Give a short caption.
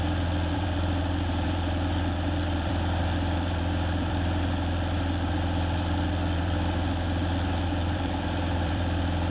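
A single-engine Cessna's piston engine and propeller drone steadily, heard from inside the cockpit.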